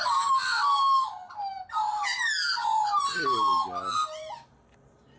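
Australian magpies, an adult and its juveniles, calling together in a loud chorus of overlapping warbling, gliding calls mixed with harsher squawks. The chorus stops abruptly about four and a half seconds in.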